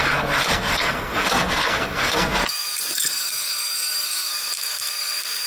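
Hand plane shooting the end grain of an American walnut board on a shooting board: a run of short scraping strokes, about two a second. The strokes stop abruptly about two and a half seconds in, leaving faint workshop hum with a few light ticks.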